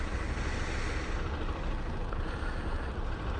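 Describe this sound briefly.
Chinese motorcycle riding, its engine running under a steady rush of wind noise on the microphone.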